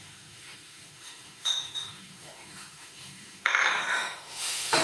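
Kitchenware clinking, once lightly and once louder, then near the end a loud sizzle as the spice paste fries in the hot wok, with rhythmic spatula strokes against the pan.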